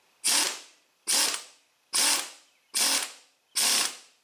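Pneumatic wrench run in six short, evenly spaced bursts, a little under one a second, driving down a track-clip crimper to squeeze a guide clip closed onto a snowmobile track.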